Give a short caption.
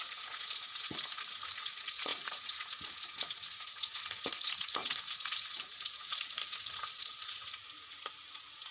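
Onions, green chillies and curry leaves sizzling in hot oil in a kadai.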